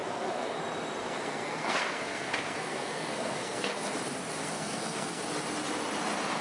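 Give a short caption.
A low-floor tram rolls away along street track.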